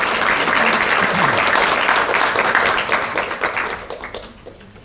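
Audience applauding: a dense patter of many hands clapping that dies away about four seconds in.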